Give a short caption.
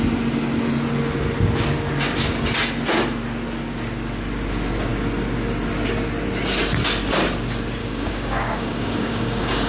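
Steelco VS6/2 steam sterilizer running with a steady mechanical hum.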